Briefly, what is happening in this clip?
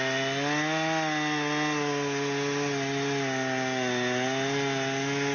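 Two-stroke chainsaw running at high revs while cutting wood, its pitch sagging and recovering as the chain loads and frees in the cut.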